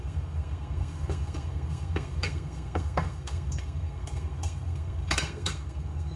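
Wooden spatula scraping and knocking against a frying pan as fried rice is stirred, with a few irregular clicks and scrapes. A steady low hum runs underneath.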